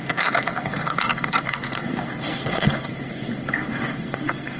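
Scattered light clicks and taps of LEGO plastic pieces being handled, the sharpest about a second in, with a brief rustle near the middle.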